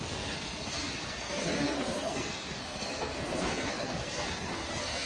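Intermodal freight train's flatcars rolling steadily past, a continuous rumble of steel wheels on rail with clickety-clack, swelling louder about two and four seconds in as wheel sets pass.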